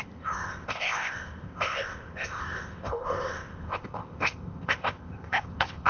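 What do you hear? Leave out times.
Domestic tabby cat at a window making short chirping, meow-like calls.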